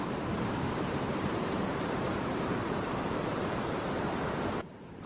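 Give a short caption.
Creek rapids rushing over rocks, a loud steady wash of white water.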